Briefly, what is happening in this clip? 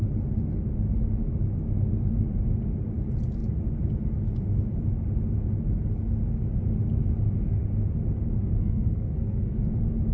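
A car driving steadily along a road, its engine and tyres making a continuous low rumble.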